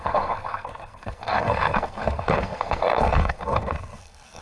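Hooked walleye splashing and thrashing at the water's surface as it is brought into a landing net, in several irregular bursts of splashing, loudest about two and a half to three and a half seconds in.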